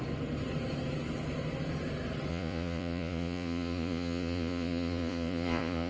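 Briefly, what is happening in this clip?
Cat hydraulic excavator's diesel engine running steadily as it digs, its pitch dipping slightly now and then under hydraulic load.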